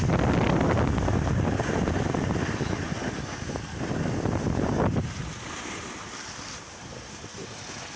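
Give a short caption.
Wind buffeting the microphone of a camera moving fast down a ski slope.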